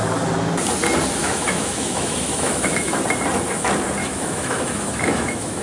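Tear gas canisters hissing steadily as they pour out gas, the hiss filling in about a second in as a low hum drops away, with scattered short clicks and knocks.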